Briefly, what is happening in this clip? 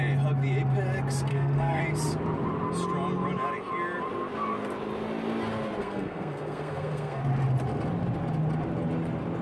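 Turbocharged 2002 Hyundai Tiburon's 2.0 L four-cylinder engine pulling hard on track, heard from inside the cabin.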